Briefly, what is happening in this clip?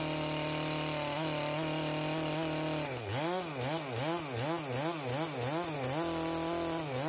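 Stihl MS 462 single-cylinder two-stroke chainsaw with a 25-inch bar running at full throttle, sawing lengthwise down through a bone-dry Manchurian walnut log. The engine note wavers and sags in stretches as the chain loads up in the cut, most of all in the later part.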